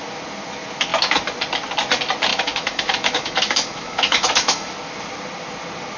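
Typing on a computer keyboard: a quick run of key clicks for about three seconds, a short pause, then a few more rapid clicks, over a steady low hum.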